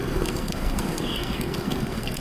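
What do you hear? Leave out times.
Burning lump charcoal crackling faintly.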